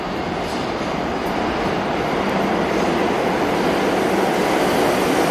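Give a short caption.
R62A New York subway train pulling into the station.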